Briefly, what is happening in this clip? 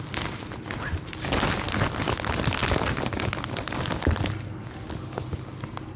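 Clear plastic packaging bag crinkling while a football jersey is handled in it and pulled out.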